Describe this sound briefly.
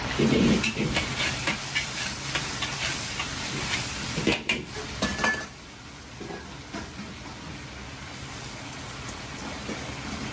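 Fried chicken sizzling as it is stir-fried in a carbon-steel wok over a high gas flame, a steady hiss throughout.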